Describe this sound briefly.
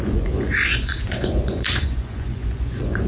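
Baby macaque biting into and chewing a raw cucumber: a string of short, crisp crunches and wet chewing clicks.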